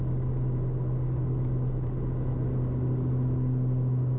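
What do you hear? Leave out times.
Beechcraft King Air F90's twin turboprop engines and propellers at takeoff power through the takeoff roll and initial climb, heard inside the cockpit as a loud, steady, deep propeller drone with a thin hum above it.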